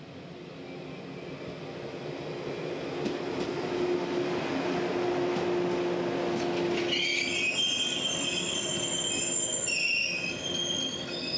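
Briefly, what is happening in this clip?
JR West 115-series three-car electric train running past along the platform.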